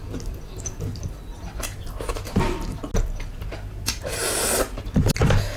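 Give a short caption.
Close-miked eating sounds of a person eating curry and rice by hand: wet chewing, lip smacks and sucking or slurping noises, with many short clicks.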